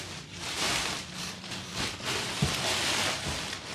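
Clear plastic wrapping crinkling and rustling in uneven bursts as a subwoofer wrapped in it is gripped and turned, with a dull bump about two-thirds of the way through.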